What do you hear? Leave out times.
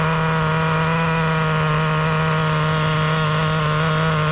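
Traxxas T-Maxx's small nitro engine idling steadily at an even pitch while its fuel mixture is being tuned; the owner feels it is running too lean.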